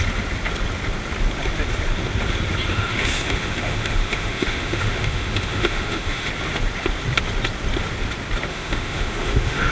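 Wind buffeting the microphone over the steady wash of water along the hull of a Scorpion sailing dinghy under way.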